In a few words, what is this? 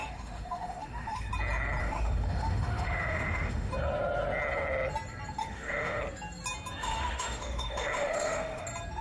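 sheep flock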